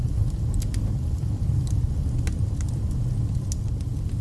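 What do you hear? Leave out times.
Wood fire burning in a fireplace: a steady low rumble with frequent sharp crackles and spits.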